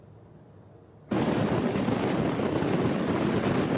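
Vehicles on the move: a steady, loud noise of engines and road and wind noise that starts suddenly about a second in, after a moment of quiet.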